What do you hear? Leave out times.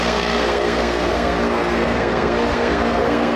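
Cessna 208B Grand Caravan's Pratt & Whitney PT6A turboprop running with its propeller as the plane taxis, a steady drone with a hum of several even tones.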